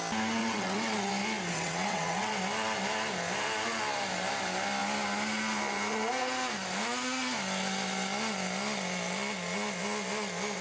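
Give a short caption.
Small nitro (glow-fuel) engine of a Thunder Tiger SSK v2 RC monster truck.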